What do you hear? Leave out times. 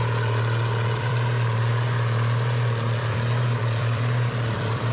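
Antique farm tractor engine running steadily at high throttle while pulling a weight-transfer sled.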